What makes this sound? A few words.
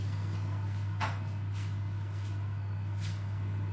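hum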